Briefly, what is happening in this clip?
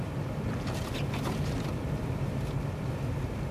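Inside a moving car's cabin on a snowy road: steady engine and tyre rumble.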